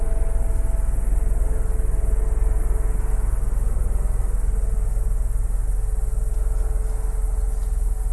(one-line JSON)
{"title": "Negast forest, Waldteich, Pond, Rügen - Propellerplane passes over", "date": "2021-08-08 21:18:00", "description": "Small propelled aircraft on a late summer evening", "latitude": "54.38", "longitude": "13.28", "altitude": "3", "timezone": "Europe/Berlin"}